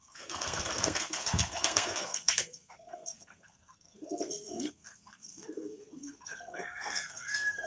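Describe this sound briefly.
A flock of domestic pigeons cooing, with many short low coos overlapping.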